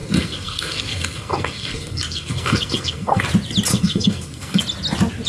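Chickens clucking in low runs of quick pulses, with many rapid high, falling chirps from birds all through, and a few sharp clicks.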